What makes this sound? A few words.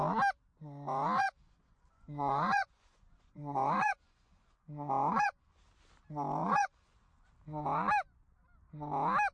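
goose call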